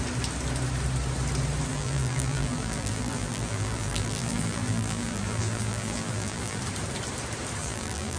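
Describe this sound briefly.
Steady rain falling.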